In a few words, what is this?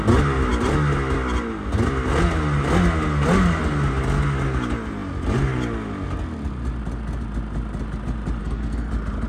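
snowmobile engine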